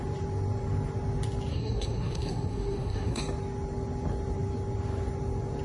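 A metal spoon clicking lightly against a ceramic plate a few times while scooping pastry filling, the sharpest tap about three and a half seconds in, over a faint steady hum.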